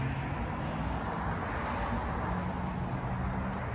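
Steady motor-vehicle traffic noise: an even rushing sound with an engine's low hum underneath.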